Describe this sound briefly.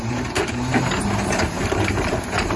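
Rear-loader garbage truck's diesel engine running under hydraulic load while the Heil PowerTrak's cart tippers lift and dump wheeled trash carts into the hopper, with scattered knocks and clatter of the plastic carts and falling trash.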